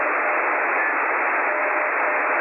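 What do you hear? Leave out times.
Slow Morse code from the SV2AHT ten-metre amateur radio beacon, received on a Yaesu FT-817: a single-pitch CW tone keyed in dots and dashes at about 9 words per minute, weak and barely above the steady band hiss of the receiver.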